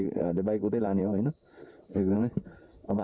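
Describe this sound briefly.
A man talking, with a steady high-pitched insect drone running under his voice.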